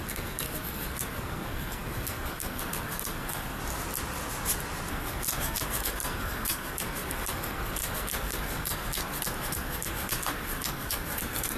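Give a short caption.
Scissors snipping thin polyethylene foam underlayment.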